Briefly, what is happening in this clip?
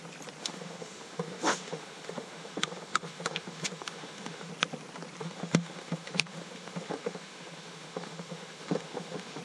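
Rain pattering on the lake surface and the boat: a steady hiss with scattered sharp drips and taps.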